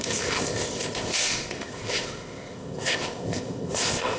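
Scattered light clicks, taps and short rustles of hands handling food and a plastic feeding dish on a tabletop.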